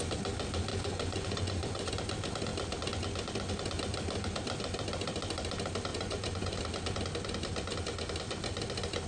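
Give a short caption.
Eggs boiling in a stainless steel saucepan of water: steady bubbling with a dense, rapid patter of small knocks, over a low steady hum.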